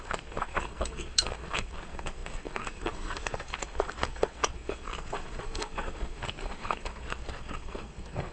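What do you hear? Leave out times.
A person chewing and eating spicy seafood and monkfish stew with rice and kimchi close to the microphone.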